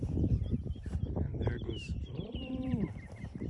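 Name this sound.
birds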